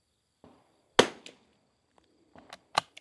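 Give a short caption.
CZ455 Varmint .22 rimfire rifle firing RWS R50 ammunition from the bench.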